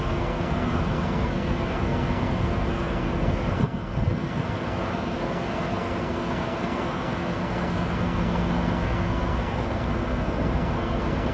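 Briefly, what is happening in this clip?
A 2003 International 4300 bucket truck's DT466 diesel engine running steadily, driving the hydraulics while the Altec aerial boom moves, with a steady whine over the engine.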